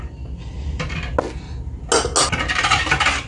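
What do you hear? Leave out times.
Metal wire whisk beating an egg, milk and sugar mixture in a glass mixing bowl, clinking and scraping against the bowl's sides in irregular strokes.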